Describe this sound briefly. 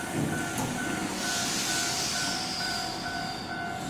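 Keihan electric train in a station, its running noise steady throughout.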